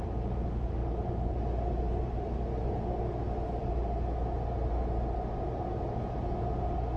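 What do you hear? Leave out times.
Taichung MRT Green Line metro train running between stations, heard from inside the passenger car: a steady low rumble with a constant mid-pitched whine over it.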